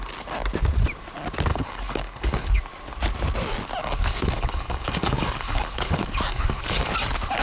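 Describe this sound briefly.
Crunching and swishing of touring skis climbing through snow, with irregular clicks from ski poles planting into the snow, over a low rumble.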